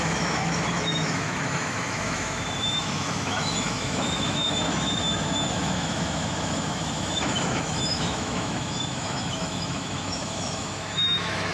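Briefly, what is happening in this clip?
Caterpillar D9G crawler dozer working under load: the diesel engine runs steadily while the steel tracks squeal and clank as it pushes earth.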